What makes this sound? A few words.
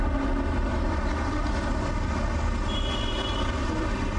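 traffic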